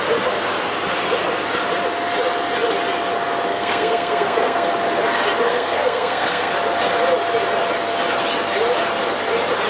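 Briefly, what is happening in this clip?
Vacuum cleaner running steadily with a constant whine, its hose nozzle being drawn over a cat's fur.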